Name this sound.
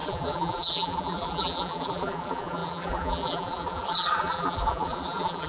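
bird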